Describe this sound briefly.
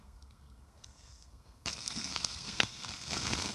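Chicken hearts sizzling in a wire grill basket over wood embers, a steady hiss with scattered crackling pops.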